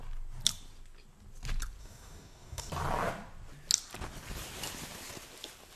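A person chewing food close to the microphone: soft, wet mouth sounds with a sharp click about half a second in and another about three and a half seconds in.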